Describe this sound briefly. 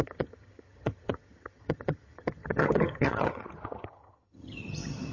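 Heard through an underwater camera: a run of sharp clicks and knocks.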